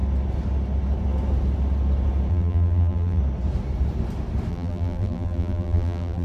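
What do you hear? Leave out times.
Scania N94UB OmniCity single-deck bus under way, heard from the back seats near the rear engine: a loud low engine drone that swells and eases as the load changes.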